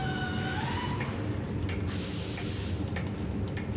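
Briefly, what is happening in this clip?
Machine-shop noise.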